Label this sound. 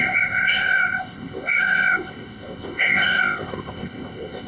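cat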